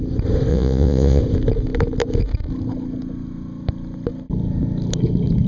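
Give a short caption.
Muffled underwater sound picked up by a submerged waterproof camera: a steady low hum with scattered knocks and the movement of water.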